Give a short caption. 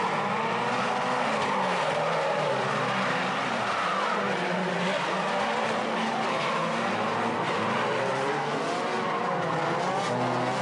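Several drift cars sliding through the corners together, their engines revving up and down over one another with tyres skidding and squealing throughout.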